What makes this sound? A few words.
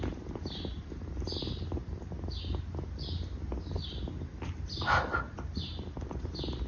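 chirp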